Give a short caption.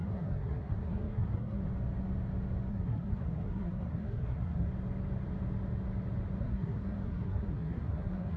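Daewoo Nexia 1.6-litre four-cylinder engine running hard at a steady pitch during a high-speed run toward 200 km/h, with a constant drone and heavy road noise.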